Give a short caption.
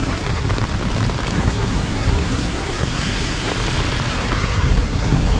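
Steady noise with no distinct events: a strong low rumble with a hiss over it.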